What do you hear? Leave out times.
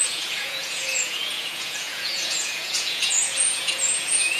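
A flock of common starlings chattering.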